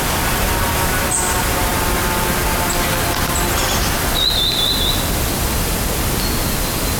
Platak, Croatia, Birds - Birds Fly Chainsaw